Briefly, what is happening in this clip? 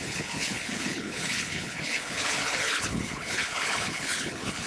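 Continuous loud rushing vehicle noise with a dense, irregular crackle, holding steady throughout.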